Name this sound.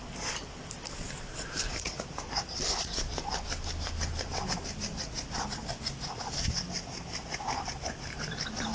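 dog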